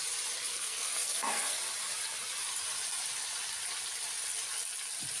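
Pieces of pigeon meat, freshly added to hot oil with fried onion and ground masala in a kadhai, sizzling loudly and steadily while being stirred with a ladle. A single metal clink about a second in.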